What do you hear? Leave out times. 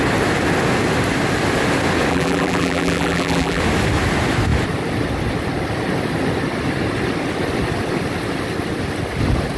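Steady hiss of heavy rain falling on a wet street and puddles, with wind gusting against the microphone in low rumbling buffets.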